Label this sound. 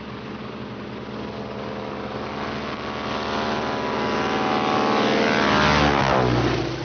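airplane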